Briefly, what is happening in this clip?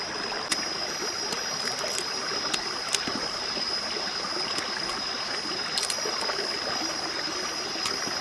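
Shallow rocky stream running steadily.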